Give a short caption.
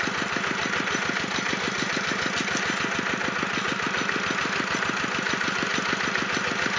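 Small engine of a water pump draining the pond, running steadily with a rapid, even beat.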